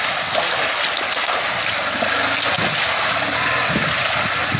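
Rushing water of a shallow river ford, with wind buffeting the microphone and some splashing from wading.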